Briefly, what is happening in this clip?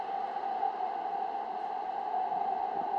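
Gyeongchun Line rapid electric train running toward the station: a steady rushing noise with a droning hum.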